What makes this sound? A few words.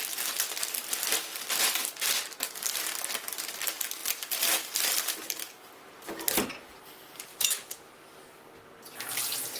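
plastic bag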